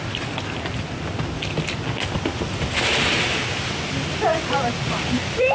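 Dry leaves in a raked leaf pile rustling and crackling as someone moves through them, with scattered crackles and a louder rustle about three seconds in.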